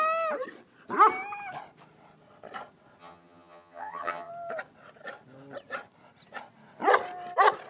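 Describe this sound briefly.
Large Pakistani bully dog barking repeatedly in bursts of short, deep barks.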